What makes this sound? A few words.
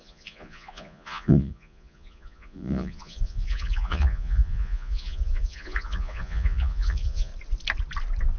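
water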